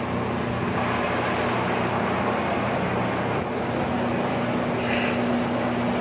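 Weisser 16-inch gap-bed engine lathe running under power, its spindle and three-jaw chuck turning at speed: a steady mechanical whir with a constant hum.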